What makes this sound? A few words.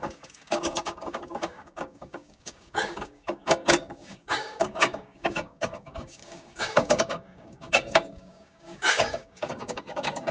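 hand tool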